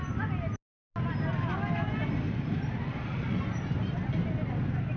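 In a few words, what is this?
police siren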